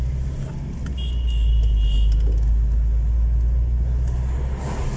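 Steady low rumble of a car's engine and tyres, heard from inside the moving car. A faint high tone sounds for about a second, a little over a second in.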